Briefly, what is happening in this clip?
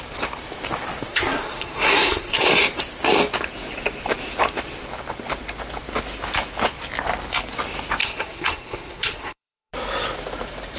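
Close-miked eating: wet chewing and lip-smacking clicks throughout.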